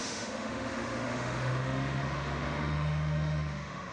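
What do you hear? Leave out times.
A semi truck's diesel engine running as the rig moves slowly.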